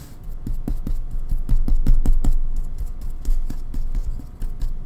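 Flat paintbrush dabbing and scrubbing acrylic paint onto paper, a run of irregular light ticks and scratches from the bristles over a low rumble.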